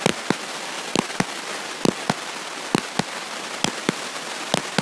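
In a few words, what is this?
clicks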